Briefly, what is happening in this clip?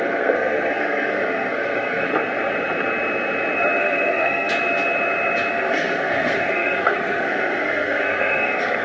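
Automatic book box assembly machine running.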